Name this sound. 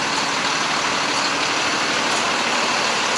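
road traffic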